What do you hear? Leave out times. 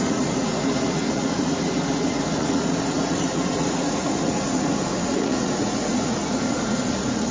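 Vorwerk VR100 robot vacuum cleaner starting a cleaning run.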